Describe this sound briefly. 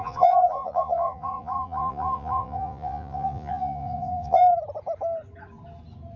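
Bangkok-type zebra dove (perkutut) cooing.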